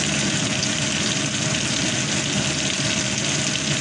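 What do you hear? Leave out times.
Pork rib pieces frying in oil in a nonstick pan, a steady sizzle that does not let up. A faint steady hum runs underneath.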